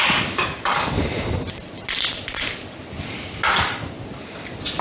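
Raw chicken leg being twisted and pulled apart by hand at the joint on a wooden cutting board: a handful of short cracking and squelching sounds, the first the loudest.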